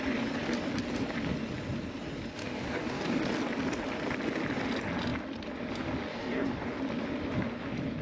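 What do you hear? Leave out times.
Mountain bike rolling fast along a dirt trail: wind rushing over the microphone and tyres rumbling on the ground, with many small rattles and knocks from the bike over the rough surface.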